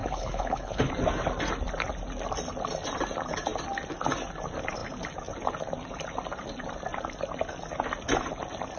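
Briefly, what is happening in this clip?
A meat stew in a stainless steel pot on the stove bubbling at a simmer, with irregular small pops and a few louder ones.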